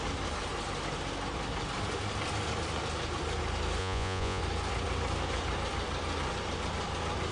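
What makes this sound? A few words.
backhoe loader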